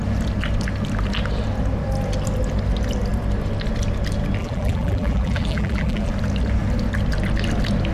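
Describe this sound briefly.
Tap water running steadily into a ceramic washbasin while hands rub under the stream to rinse off soap, with small splashes and drips throughout.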